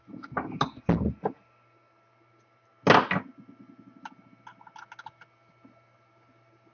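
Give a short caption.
A series of knocks and clunks from tools and metal saw parts being handled while screws are taken out.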